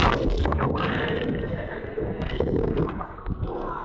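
Lake water sloshing and gurgling against a camera held at the water's surface, muffled and dense for about three seconds, then lighter.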